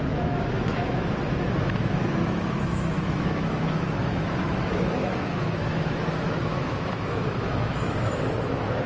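Steady city street traffic noise, with engines running and a continuous low hum of vehicles.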